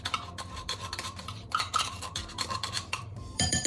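A metal spoon scraping the inside of a tin can of sweetened condensed milk, in many small strokes, then a quick run of ringing taps near the end.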